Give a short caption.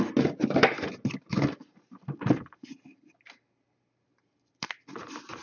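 Hands handling cardboard boxes and packaging.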